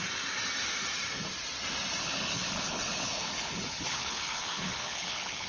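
SNCF 140 C steam locomotive blowing steam from its cylinder drain cocks: a loud, steady hiss, dipping briefly about three and a half seconds in.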